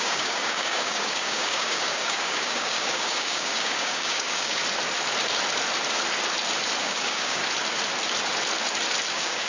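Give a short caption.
Heavy thunderstorm rain pouring steadily onto the ground and surfaces around a porch.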